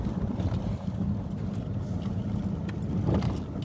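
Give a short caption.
Steady low rumble of road and engine noise inside the cabin of a moving car, with a few light knocks.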